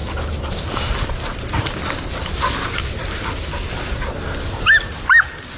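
A deer hound gives two short, high-pitched cries about four and a half seconds in, each rising then falling in pitch, over a low rumble of wind and the rustle of dry grass.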